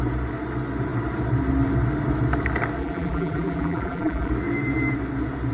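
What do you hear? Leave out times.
BMW M2 engine and road noise heard from inside the cabin, running steadily without revving. Two short clicks and a couple of brief high squeaks sound over it.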